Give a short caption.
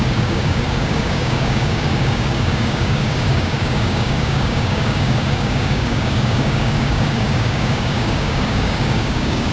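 The 10-metre Sgwd-yr-Eira waterfall pouring steadily, heard from behind its curtain of falling water: a loud, even rush of water that never breaks.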